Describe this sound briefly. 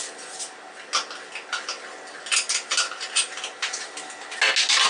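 Light knocks and clicks of a stainless steel electric kettle, its base and plug being handled on a kitchen countertop.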